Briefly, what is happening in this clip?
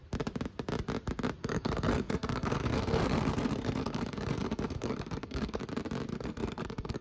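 Daytime fireworks barrage: a rapid volley of explosions and crackling bursts.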